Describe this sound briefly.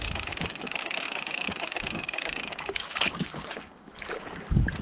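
Water lapping against an inflatable boat's hull, with scattered knocks from handling gear on board.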